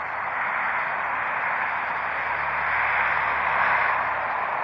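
Steady rushing hiss of outdoor night background noise, swelling slightly in the middle and easing again near the end.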